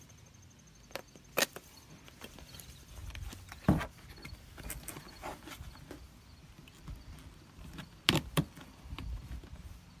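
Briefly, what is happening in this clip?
Scattered sharp clicks and snaps at irregular intervals as a metal pick pries upholstery staples up out of the plastic frame of a car's center armrest lid.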